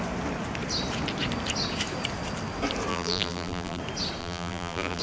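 Cats chewing and smacking on wet food, with small clicks, while short high chirps repeat roughly once a second, like small birds calling.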